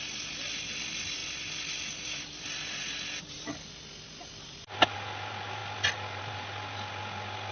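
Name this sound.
soldering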